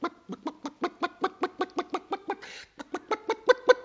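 An actor's voice clucking like a hen in quick, short 'kok-kok' syllables, about six a second. This is a stammer on the first syllable of 'коктейль' (cocktail) turned into hen-clucking. There is a short break about two and a half seconds in, and the clucks grow louder near the end.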